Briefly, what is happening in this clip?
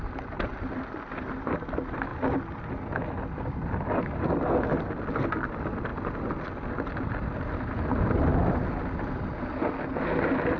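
Mountain bike (Santa Cruz Hightower) rolling down a dry, rocky dirt trail: tyres crunching over loose dirt and stones in a steady rush of noise, with many small clicks and rattles from the bike.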